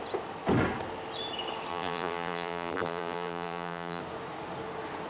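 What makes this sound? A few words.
car door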